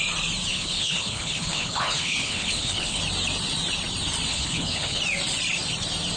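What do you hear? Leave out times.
Many birds chirping, a dense, continuous chatter of short, high, falling calls, with a couple of brief knocks.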